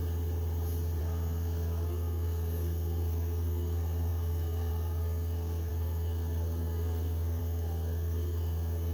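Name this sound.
3D printer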